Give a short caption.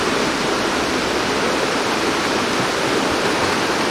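Rushing water of a mountain stream's rapids, a steady even rush.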